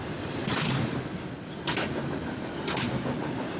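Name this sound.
freight train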